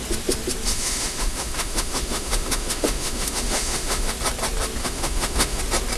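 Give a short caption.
Small round brush tapping and flicking quick comma strokes of dark oil paint onto a stretched canvas.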